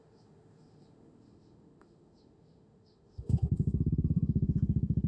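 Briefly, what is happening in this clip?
A bird chirps repeatedly over a quiet background.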